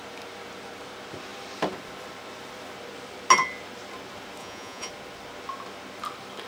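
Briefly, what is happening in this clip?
Butter tea pouring from an enamel mug through a metal tea strainer into a glass cup.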